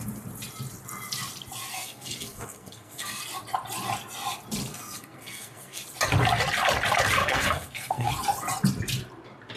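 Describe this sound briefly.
Kitchen tap running into a sink.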